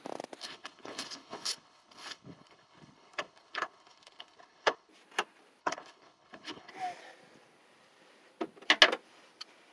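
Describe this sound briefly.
Radiator hose being pushed onto the radiator and its spring hose clamp worked with hose-clamp pliers: scattered sharp clicks and knocks of metal tool, clamp and plastic shroud.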